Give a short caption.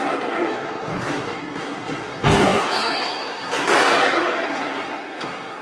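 A squash rally: the rubber ball cracking off rackets and the court walls in sharp, echoing knocks.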